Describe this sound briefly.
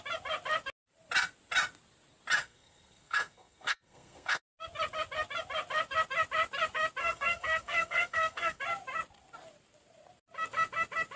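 Junglefowl lure call.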